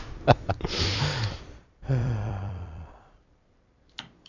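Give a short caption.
Computer keyboard typing.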